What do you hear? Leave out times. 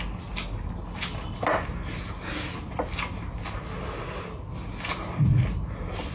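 Eating by hand from a stainless steel plate: fingers working rice against the metal and chewing, with scattered short clicks and knocks of tableware, a few of them sharper and louder.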